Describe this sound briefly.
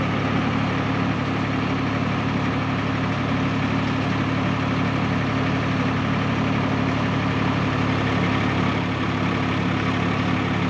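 Swaraj 744 XT tractor's three-cylinder diesel engine running steadily with the tractor in neutral.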